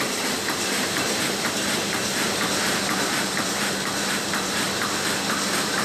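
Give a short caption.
1988 Mitsubishi 1E-4 four-colour sheetfed offset press running with its sheet feeder working: a steady dense mechanical clatter over a constant hum and hiss.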